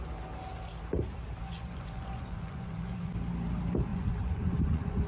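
Glass bowls set down on a cloth-covered wooden table: two sharp knocks about three seconds apart, with a few softer knocks after the second, over a low steady hum.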